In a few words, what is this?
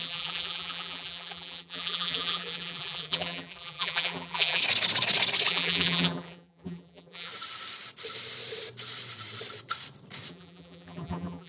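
hammer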